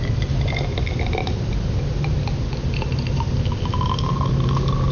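Molten lead pouring from an electric melting pot into a copper-pipe jig mold: faint crackling and small ticks, with a faint tone that rises slightly near the end, over a steady low hum.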